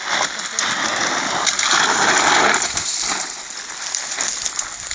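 Enduro motorcycle climbing a steep slope of crumbling tufa under hard throttle, its rear tyre spitting gravel and dust. The noise is loudest from about one and a half to two and a half seconds in, then eases to a lower hiss with scattered ticks of stones.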